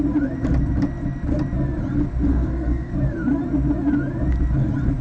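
3D printer running, its stepper motors whining in repeated rising-and-falling sweeps as the print head moves back and forth, over a steady low hum.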